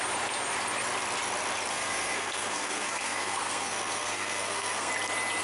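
Aquarium water circulation: a steady trickle of running water with a few faint scattered ticks.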